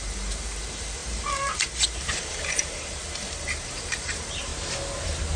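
Scissors cutting through a piece of EVA foam from a slipper: a short squeak of foam on the blades, then one sharp snip about one and a half seconds in.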